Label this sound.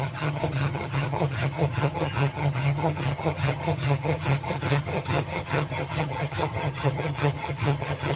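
hand saw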